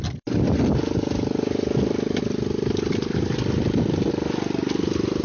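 A small engine running steadily with a fast, even throb.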